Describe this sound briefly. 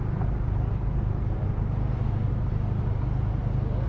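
Road traffic: a steady rumble of engines and tyres, with vehicles swelling and fading as they pass close by several times.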